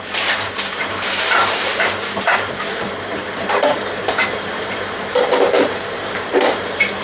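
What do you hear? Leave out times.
Bosch Logixx WAS32461GB front-loading washing machine going into its inter spin after a rinse: the drum speeds up toward 400 rpm, with wet laundry and water swishing and spattering inside.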